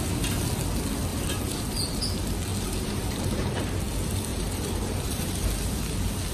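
Thin slices of A4 Kagoshima wagyu beef sizzling on a hot, lard-greased grill: an even, steady hiss over a faint low hum.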